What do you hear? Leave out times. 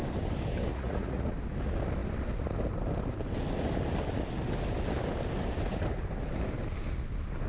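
Wind rushing and buffeting over the microphone of a camera mounted on a hang glider in flight: a loud, steady roar of airflow, mostly a low rumble.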